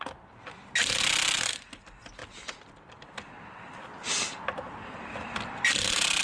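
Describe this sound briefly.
Cordless power tool driving lug nuts onto a car wheel.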